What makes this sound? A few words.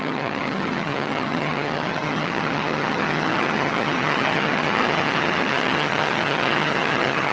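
waterfall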